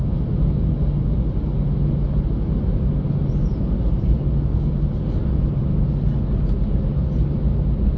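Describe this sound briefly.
Airbus A320-211 taxiing with its CFM56-5A1 turbofan engines running, heard from inside the cabin as a steady low rumble.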